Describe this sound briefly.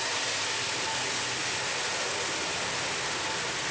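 Heavy rain hissing steadily with wet-road traffic, as a tour bus's engine hums low and drives past.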